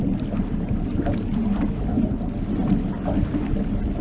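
Steady low hum of the boat's outboard motor running slowly, with wind buffeting the microphone and water splashing as a hooked shark is held alongside the hull.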